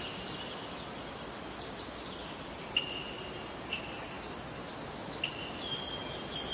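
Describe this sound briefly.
Steady high-pitched insect chorus.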